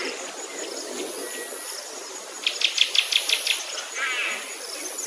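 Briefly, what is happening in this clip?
Birdsong.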